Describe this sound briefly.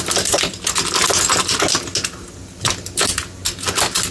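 Lock-pick rake scrubbed back and forth in a padlock's keyway against a tension wrench: rapid metallic clicking and scraping of the pins in spurts, with a couple of short pauses. The lock does not open.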